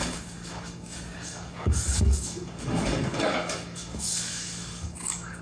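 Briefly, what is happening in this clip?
Kitchen handling sounds: a few scattered knocks and thumps as things are picked up and set down.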